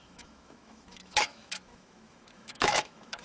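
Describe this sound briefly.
Small metal parts of a miniature child's sewing machine clacking and clinking as it is handled and turned over: several irregular sharp clacks.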